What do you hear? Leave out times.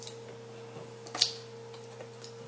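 Small metallic clicks and taps of screws and sliding mounting brackets being worked by hand while fastening a CPU liquid cooler's pump block, over a steady low electrical hum.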